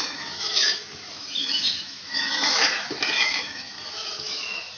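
A spoon stirring milk in a karahi, scraping and clinking against the pan in irregular strokes that grow fainter near the end.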